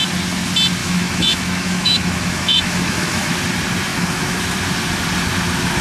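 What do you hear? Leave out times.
Kubota combine harvester's diesel engine running steadily at working speed, a constant hum with a strong low tone.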